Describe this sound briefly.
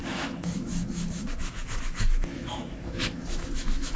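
Knife sawing through the crusts of a stack of white sandwich bread on a wooden cutting board.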